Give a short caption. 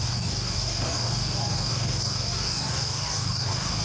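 Forest ambience.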